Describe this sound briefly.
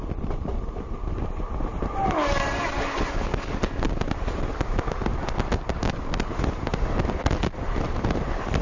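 A train passing the other way on the next track, heard from inside a moving train.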